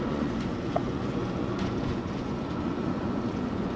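Camping-car on the move: steady engine and road noise heard from inside the cab, with one short click about a second in.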